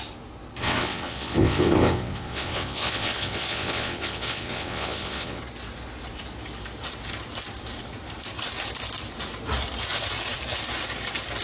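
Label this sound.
rustling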